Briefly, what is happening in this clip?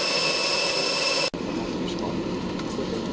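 Steady high-pitched whine and rush of a jet airliner running on the apron, heard from close by on foot.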